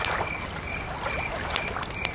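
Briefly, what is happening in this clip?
Campfire crackling: sharp, irregular pops and snaps of burning wood, some louder than others.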